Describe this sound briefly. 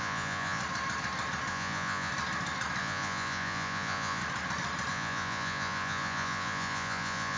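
2003 Honda Shadow 750 V-twin idling steadily through aftermarket Vance & Hines exhaust pipes, an even low pulsing beat.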